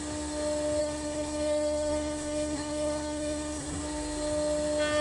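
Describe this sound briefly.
CNC router spindle with a small carbide end mill, making a light finishing pass in plywood: a steady machine whine, with the vacuum hold-down pump running.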